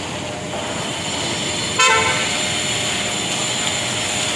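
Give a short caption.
Remote-controlled iron folding sliding gate closing: a steady motor hum with a faint whine as the panels roll along the floor track.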